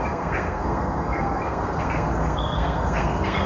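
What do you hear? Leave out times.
Birds chirping and calling in a steady stream of short calls over a constant low background rumble.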